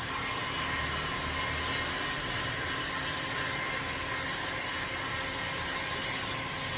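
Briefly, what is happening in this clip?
Electric heat gun running steadily: a blowing hiss of hot air with a constant motor whine, held close over window tint film.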